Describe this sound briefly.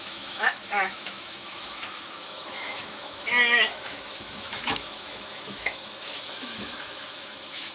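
Water from a handheld shower head running steadily into a shower tray and over a wet cat, a constant hiss.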